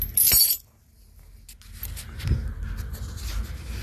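A metal chain leash jingles briefly with a sharp clink in the first second, then the sound drops out for about a second. Faint rustling follows, with a soft thud about halfway through.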